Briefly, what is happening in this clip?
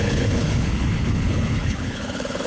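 Honda Transalp 700's V-twin engine running under way, with a heavy rush of wind on the microphone.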